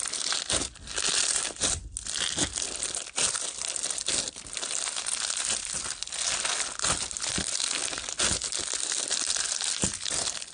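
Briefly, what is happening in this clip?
Crunchy slime full of small beads being squeezed, folded and stretched by hand, giving a dense, loud crackling with brief pauses between squeezes.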